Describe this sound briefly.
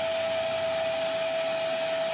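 Portable carpet cleaner's suction motor running steadily with a constant high whine, sucking up water through its hose and hand tool.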